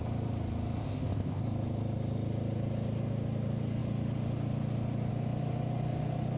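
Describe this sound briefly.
Honda CB500X's parallel-twin engine running steadily as the bike is ridden, its note stepping to a new pitch a few times.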